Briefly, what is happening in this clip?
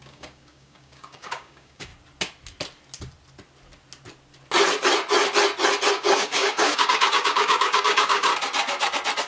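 Grip tape being put on a skateboard deck.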